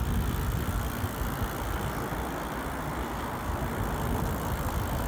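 Wind buffeting a phone microphone outdoors: a low, irregular, flickering rumble.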